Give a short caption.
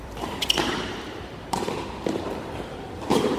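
Tennis rally on a hard court: the ball is struck by racquets and bounces.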